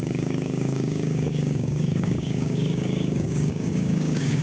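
A small engine running steadily close by, a continuous low drone that holds one pitch, with faint clatter and scraping over it.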